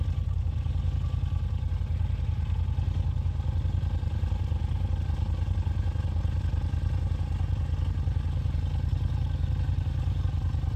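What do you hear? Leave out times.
Four-wheeler ATV engine running steadily at low revs in a low crawl gear, pulling slowly through a deep mud hole.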